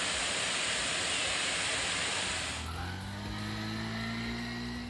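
Loud rushing of fast-flowing floodwater. About two and a half seconds in it changes to a motor scooter's engine running, its pitch rising a little as it rides through water on a flooded street.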